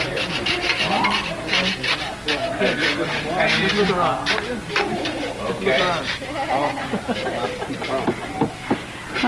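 Workers talking in the background at an outdoor building site, with short scrapes and knocks of shovels in sand and gravel scattered throughout.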